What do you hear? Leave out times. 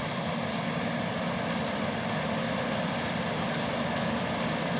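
New Holland CR8090 twin-rotor combine running steadily under load while harvesting soybeans: a continuous machine drone of engine, rotors and header that grows gradually louder as the combine approaches.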